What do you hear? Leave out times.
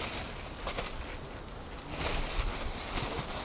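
Light handling noise: scattered small rustles and clicks over a steady outdoor background.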